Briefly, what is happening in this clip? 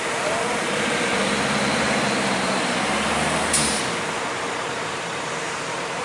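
Alstom Citadis low-floor electric tram passing close by: its wheels rolling on the rails and its electric traction drive whining in several steady high tones, fading as it pulls away.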